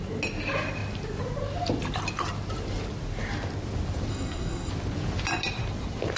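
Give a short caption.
Glassware and tableware clinking at a laid dinner table: a few light clinks.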